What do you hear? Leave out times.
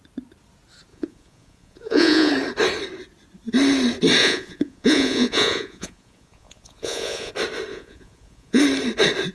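A man sobbing: short bursts of crying wails that fall in pitch, broken by sharp gasping breaths.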